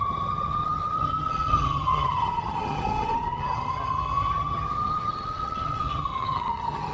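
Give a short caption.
Emergency vehicle siren wailing.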